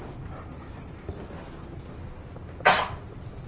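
A dog barks once, a single short bark about two and a half seconds in.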